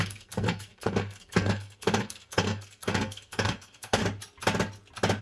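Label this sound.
hydraulic jack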